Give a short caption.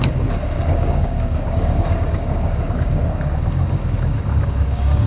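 Boat engine running steadily at low speed, with wind buffeting the microphone.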